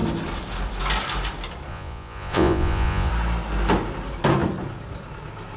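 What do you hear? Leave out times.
Light dump truck tipping a load of soil: its engine runs low while the dirt slides out of the raised steel bed.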